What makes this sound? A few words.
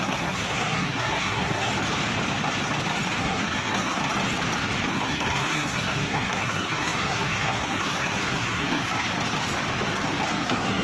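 freight train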